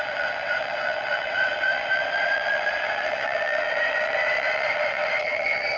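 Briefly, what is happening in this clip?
Model freight train running on a layout: a rough, steady rattle of the cars on the track.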